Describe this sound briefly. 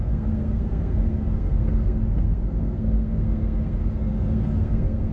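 Caterpillar excavator's engine and hydraulics running steadily as the bucket is moved, heard from inside the cab: a continuous low drone with a steady hum.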